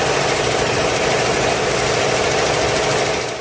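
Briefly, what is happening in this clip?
Multi-head computerized embroidery machine (Tajima) running, its needles stitching in a steady, dense mechanical clatter and hum.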